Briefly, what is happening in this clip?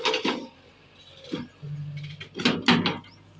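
JCB tracked excavator digging stony mud: the steel bucket scrapes and clatters against gravel and soil in irregular bursts, over the steady low hum of its diesel engine.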